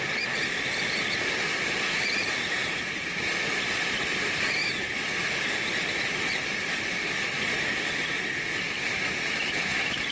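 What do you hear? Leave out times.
Steady running noise from a motorcycle riding along an asphalt road, engine and wind mixed together, with a strong constant whine. A few short, high, warbling whistles rise and fall over it.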